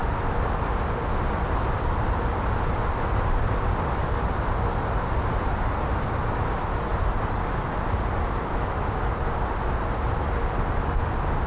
Montreal: Falaise Saint-Jacques (Turcot Int.) - Falaise Saint-Jacques (Turcot Int.)
equipment used: Korg Mr 1000
The Falaise is a patch of green hill that runs along the boundary of NDG. It has been played on for years by residents. Once construction of the remodeled Turcot Int. is complete, access to this green space will be severly or totally comprimised. As it happens, I was able to record a father with his two kids scalling the hill, if you listen closely you can hear the man say that he used to play there 30 years ago.